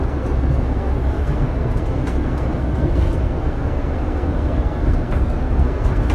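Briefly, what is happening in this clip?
Double-decker bus running along the road, heard from the upper deck: a steady low engine and road rumble with occasional light rattles and ticks from the bodywork.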